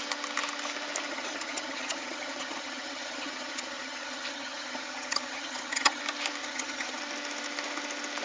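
Small screwdriver turning screws into a 3D-printed plastic model jet-engine core: scattered faint clicks and ticks of the driver and plastic parts, a few sharper ones about midway, over a steady hum.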